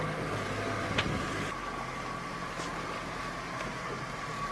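Fishing boat's engine running steadily at low speed, heard from inside the wheelhouse, with a sharp knock just as it begins and a lighter one about a second in.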